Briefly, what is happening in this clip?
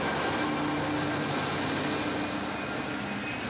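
Amtrak diesel locomotive running loud and steady at close range as the train moves along the platform, with rail and wheel noise.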